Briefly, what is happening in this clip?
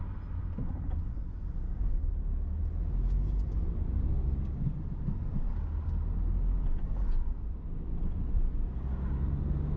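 Car driving on a town road, heard from inside the cabin: a steady low rumble of engine and tyres.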